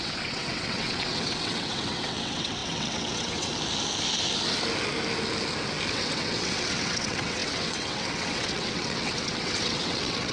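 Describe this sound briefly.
Chopped onion, tomato and bell pepper sizzling steadily in hot oil with tempered cumin seeds in a wok on a camping gas stove, stirred now and then with a metal spoon.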